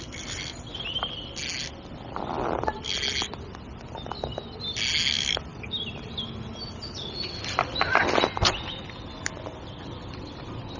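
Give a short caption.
Birds chirping and calling now and then, with a few sharp clicks and rustles from fishing tackle being handled.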